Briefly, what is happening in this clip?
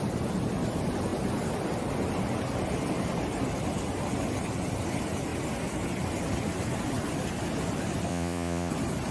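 Stream water rushing steadily, a continuous hiss with no distinct splashes.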